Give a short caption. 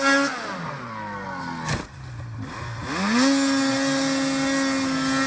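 Two-stroke snowmobile engine revving hard in deep snow, its track spinning and throwing snow. The pitch rises and falls in several revs.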